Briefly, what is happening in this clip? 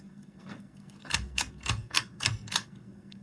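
Kings of Fans Helmsman ceiling fan motor running with a steady low hum, with a string of sharp clicks over it.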